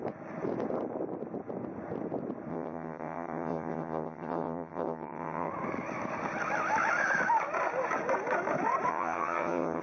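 Radio-controlled outrigger speedboat running at speed, its motor whine wavering up and down in pitch as the hull skips over choppy water. The whine grows louder from about halfway through as the boat passes closer, then eases off near the end, with wind buffeting the microphone.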